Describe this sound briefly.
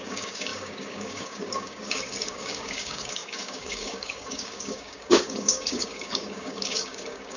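Kitchen tap running into a sink while a rubber jelly scrubber curry comb is rinsed under the stream, with water splashing off the comb and the hands.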